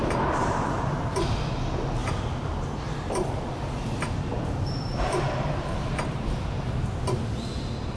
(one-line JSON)
{"title": "Heraklion, downtown, Agios Minas Cathedral - grandfathers clock", "date": "2012-09-28 12:16:00", "description": "a clock ticking away in the cathedral's main hall.", "latitude": "35.34", "longitude": "25.13", "altitude": "30", "timezone": "Europe/Athens"}